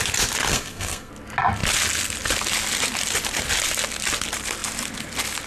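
Clear plastic bubble wrap crinkling and rustling in irregular crackles as it is handled, cut and pulled open, with the clear tape sealing it tearing.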